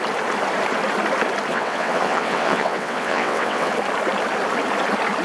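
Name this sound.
stream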